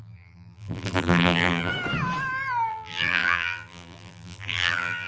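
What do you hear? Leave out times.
Domestic cats yowling in a fight.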